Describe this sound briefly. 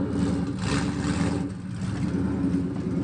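2002 Ford Mustang GT's 4.6-litre V8 running loud and steady at idle. Its exhaust is open straight after the long-tube headers, with no mufflers or catalytic converters.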